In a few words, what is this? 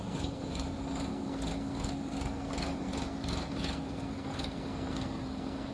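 diesel engine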